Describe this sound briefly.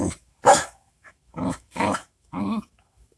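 Dog growling and barking in short, repeated bursts while it plays tug-of-war with a rope toy.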